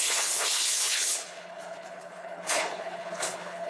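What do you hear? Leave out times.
Compressed air hissing at a tyre changer over a low steady hum.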